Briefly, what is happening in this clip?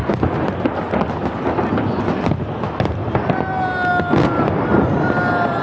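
Fireworks salute: a dense run of crackling pops and bangs from bursting shells.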